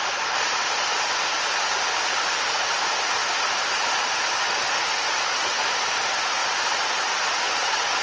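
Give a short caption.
Small waterfall splashing down a rock face into a pool: steady rushing water.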